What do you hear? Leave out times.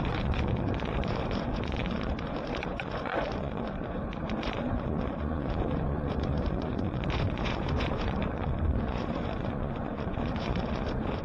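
Riding noise from a bicycle in motion: wind on the microphone and road rumble from the tyres, with a few sharp clicks.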